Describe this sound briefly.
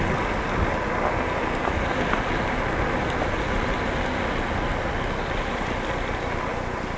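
Wind buffeting the microphone of a camera on a moving bicycle, a steady rushing noise with low gusts.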